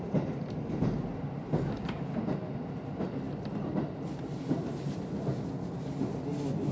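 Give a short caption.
Inside a KiHa 54 diesel railcar running along the line: a steady diesel engine hum under scattered clicks and knocks of the wheels over the rails.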